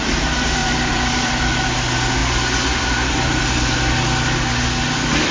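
Roomba s9 robot vacuum running, a steady hum with a high whine over a hiss of suction. A brief loud swish comes just before the end, after which the running sound drops lower.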